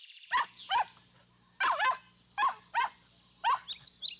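A dog barking: about seven short barks, mostly in pairs, then a quick run of higher yips near the end.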